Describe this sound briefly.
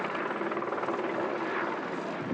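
A helicopter droning steadily overhead.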